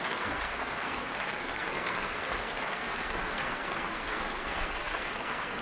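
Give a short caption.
Audience applauding in a large concert hall.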